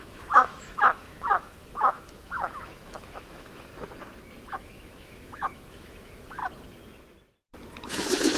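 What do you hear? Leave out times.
White domestic ducks quacking: a fast run of short, evenly spaced quacks, a few scattered fainter ones, a brief gap.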